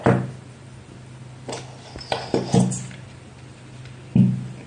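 White glue squeezed from a plastic squeeze bottle into a glass bowl: about five short, sharp sounds, three in quick succession near the middle, over a faint steady hum.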